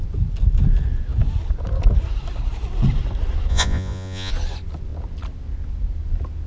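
Low, fluttering rumble of wind on the microphone, with one sharp click about halfway through and a short hiss just after it.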